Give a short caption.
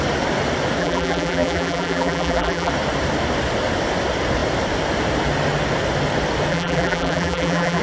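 Shallow river water rushing steadily over a stony bed.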